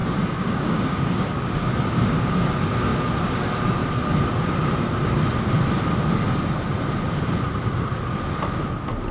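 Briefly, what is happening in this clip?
Wind rush and engine noise of a motorbike being ridden along a street, heard from a helmet-mounted camera.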